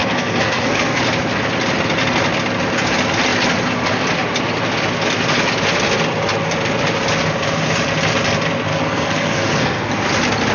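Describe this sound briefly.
Heavy truck's diesel engine running steadily under way, heard from inside the cab, with road noise and light rattling.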